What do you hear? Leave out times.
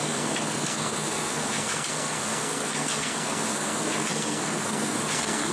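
Concept2 indoor rowing machine in use: its fan flywheel whooshing steadily.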